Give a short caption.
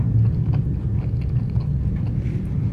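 Close-miked chewing of mushroom linguine, with small wet mouth clicks over a steady low rumble.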